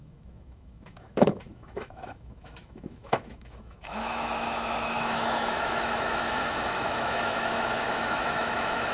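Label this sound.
heat gun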